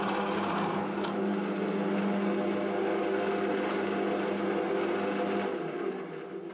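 Wood lathe motor running with a steady hum while oak is sanded on the spinning chuck. The rubbing hiss stops about a second in. Near the end the lathe is switched off and winds down to quiet.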